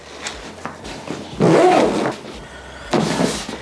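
Zipper on a Dyneema GORUCK GR1 backpack being pulled closed, in two short rasping runs: the longer, louder one about one and a half seconds in, a shorter one about three seconds in.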